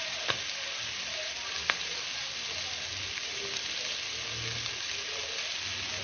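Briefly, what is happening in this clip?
Chicken pieces with onion, peppers and tomato sizzling in a metal pot.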